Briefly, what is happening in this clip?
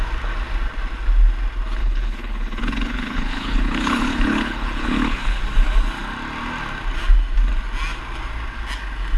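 KTM LC4 single-cylinder four-stroke engine pulling a dirt bike over a motocross track, rising and falling with the throttle in repeated bursts. Knocks and clatter from the bike and the ground over the bumps.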